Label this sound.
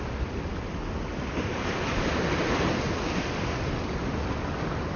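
ocean waves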